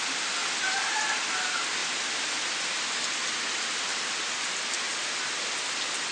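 Steady rain falling on garden plants and ground, an even hiss.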